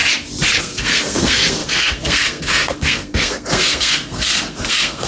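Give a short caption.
Palms rubbing flour over a thin rolled sheet of fresh pasta dough on a countertop.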